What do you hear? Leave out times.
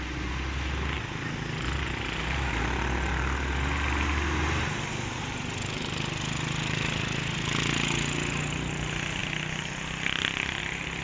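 Highway traffic: heavy cargo trucks and cars passing, with the low drone of diesel engines under road noise.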